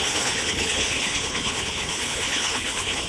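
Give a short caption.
Southern Pacific 4449, a GS-4 4-8-4 steam locomotive, working hard with a quick, rhythmic exhaust beat from its stack, heard from the window of a passenger car behind it along with the rumble and clatter of the cars on the rails.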